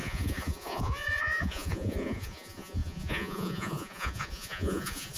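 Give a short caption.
A puppy and a cat play-fighting: soft, irregular scuffling throughout.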